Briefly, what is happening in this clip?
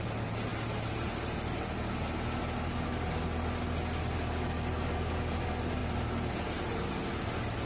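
Tractor-driven hammer mill running steadily as it grinds hay, a loud, even machine noise with the tractor's engine humming low underneath.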